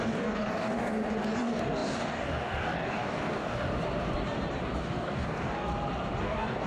excited fortball crowd + tannoy
football, soccer, crowd, tannoy